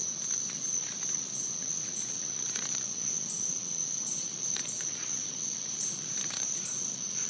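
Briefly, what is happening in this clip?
A cricket trilling: one steady, unbroken high-pitched note.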